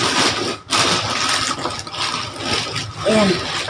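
Plastic packaging rustling and crinkling in uneven bursts as a sewing machine is handled and lifted out of its plastic wrapping. The noise breaks off briefly a little under a second in.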